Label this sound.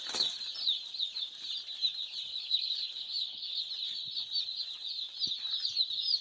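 chicks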